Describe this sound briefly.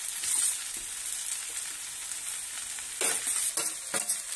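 Rice and vegetables sizzling in hot mustard oil in a kadhai.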